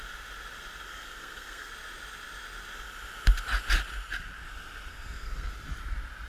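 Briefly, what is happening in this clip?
Flash-flood runoff pouring over a sandstone pour-off as a steady rush of water, under low rumbling wind and handling noise on a helmet camera, with several sharp knocks.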